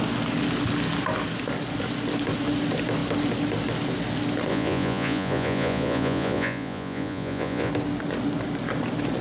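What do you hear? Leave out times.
Flour sizzling and crackling in hot frying oil in a nonstick pan as a wooden spoon stirs it, cooking into a roux for a sauce.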